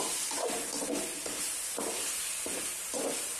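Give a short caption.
Onion-tomato masala sizzling in oil in a metal kadai as it sautés down, while a steel spoon stirs it with repeated scraping strokes against the pan.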